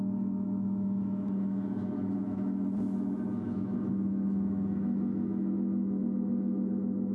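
Large gong played in a huge, sustained wash of many overlapping ringing tones over a deep hum, holding steady throughout.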